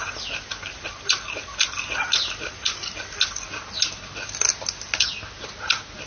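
A person chewing juicy dekopon mandarin segments: a string of short, sharp wet smacks and clicks, roughly two a second, over a quiet background.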